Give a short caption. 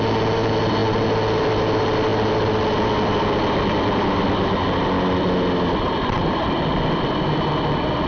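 Honda VFR400's V4 engine running at steady, moderate revs while the bike rolls along, with wind and road rumble on the onboard microphone.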